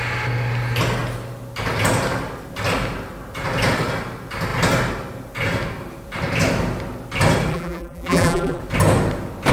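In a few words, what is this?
attic lift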